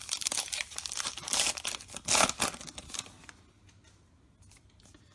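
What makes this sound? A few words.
card pack wrapper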